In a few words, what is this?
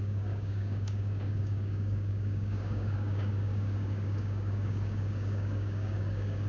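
kitchen machinery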